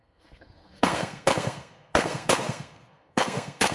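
Pistol shots on a practical shooting stage: six shots fired as three quick pairs, the two shots of each pair a little under half a second apart, each with a short echo.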